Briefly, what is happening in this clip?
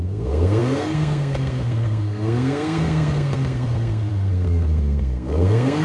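Car engine revving and accelerating.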